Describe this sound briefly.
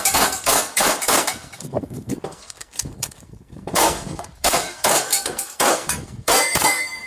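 Airsoft pistol firing rapid shots in quick strings, the BBs hitting steel plate targets with sharp metallic clangs and pings that ring briefly.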